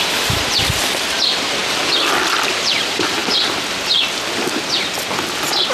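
A wooden stick stirs fermenting nettle macerate in a plastic bucket: the liquid sloshes, and the foam on top crackles and fizzes, with a few low knocks of the stick. Through it a bird repeats a short falling chirp about twice a second.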